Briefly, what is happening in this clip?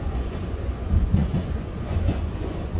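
R68 subway train running along the track, heard from on board: a steady low rumble of wheels and motors with occasional faint knocks from the rails.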